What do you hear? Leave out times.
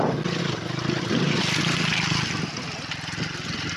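Honda CRF150L's single-cylinder four-stroke engine running as the motorcycle wades through a muddy puddle, with water splashing around the front wheel.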